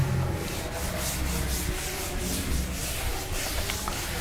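A cloth duster rubbed back and forth over a chalkboard, wiping off chalk writing in quick, repeated scrubbing strokes.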